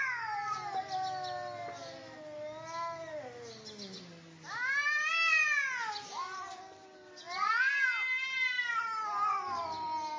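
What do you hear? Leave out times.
Two cats yowling at each other in a hostile face-off: long, drawn-out howls that waver up and down in pitch.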